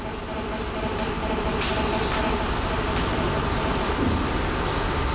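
Steady low rumbling noise that slowly grows louder, with a faint steady hum above it.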